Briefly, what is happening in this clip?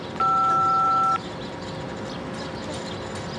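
Mobile phone keypad dialling tones (DTMF): about ten short two-note beeps in a quick series.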